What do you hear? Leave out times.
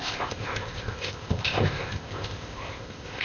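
Two dogs, an Alaskan malamute puppy and another dog, running and playing: quick, irregular paw steps and scuffles, with a few short dog sounds.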